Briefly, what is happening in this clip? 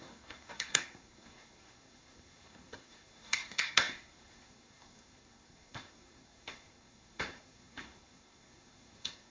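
Kitten playing with a deflated rubber balloon on a bedspread: irregular sharp clicks and short rustles as it paws and bites the rubber.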